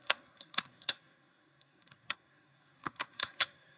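Computer keyboard keystrokes: a dozen or so short, sharp taps, single and in quick pairs or triplets, scattered with gaps between.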